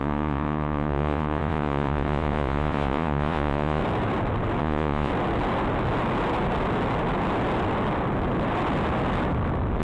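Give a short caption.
Motorcycle engine running on the highway and accelerating.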